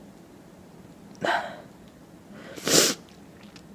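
Two short, sharp exhalations from a woman, about a second and a half apart, the second one louder.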